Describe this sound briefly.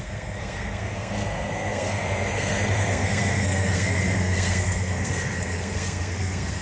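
Footsteps of a person walking.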